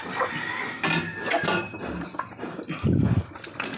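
Rustling and light knocks from a hand and cloth working around a newborn piglet against wooden pen boards, with one louder low thump about three seconds in.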